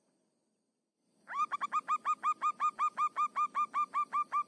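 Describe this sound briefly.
Zebra dove (perkutut) cooing.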